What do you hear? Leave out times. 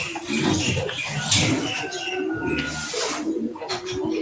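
Pigeons cooing in the background, repeated low soft calls throughout, with several brief noisy sounds in between.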